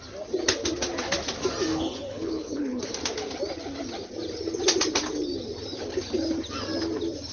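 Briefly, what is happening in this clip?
Domestic pigeons cooing, several low coos overlapping throughout. Three short bursts of rapid clattering cut through.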